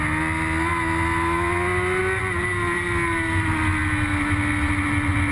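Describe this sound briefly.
BMW S1000RR inline-four superbike engine at race pace, heard onboard over rushing wind.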